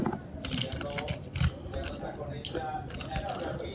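A few light, scattered clicks and taps of small die-cast toy cars being handled, the sharpest about one and a half and two and a half seconds in.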